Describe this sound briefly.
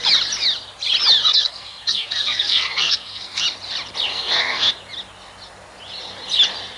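Sparrow chirping over and over: quick, high chirps that fall in pitch, coming in bursts.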